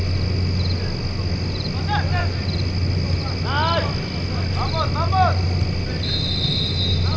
Soundscapes > Urban
An Outdoor Evening College Soccer Practice. Background ambiance. High school. College. Night practice. Sports. A couple makes out near the soccer practice. Someone spies on a player. A drug deal under the bleachers. Anything you want! You're welcome! :) Recorded on Zoom H6 and Rode Audio Technica Shotgun Mic.